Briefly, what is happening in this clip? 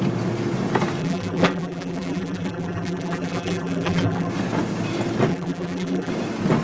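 Bucket-wheel excavator at work: the wheel turning with a steady mechanical rumble, hum and clatter as its buckets cut into earth.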